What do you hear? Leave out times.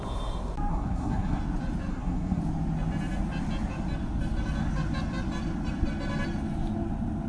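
Steady roadside traffic noise with vehicle horns sounding a few times.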